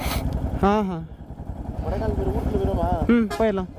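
Yamaha R15's single-cylinder motorcycle engine running at low revs, with voices over it and a short hiss near the start.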